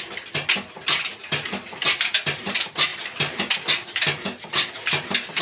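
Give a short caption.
Old black single-cylinder stationary diesel engine of the Ruston & Hornsby type, with a heavy flywheel, running with a knocking firing beat.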